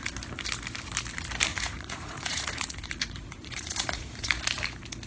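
Clear plastic candy wrapper crinkling in small, irregular crackles.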